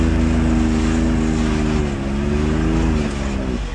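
Can-Am Maverick X3 Turbo RR side-by-side's turbocharged three-cylinder engine running at low, steady revs while crawling over rock. The pitch dips slightly about halfway, wavers, then eases off near the end.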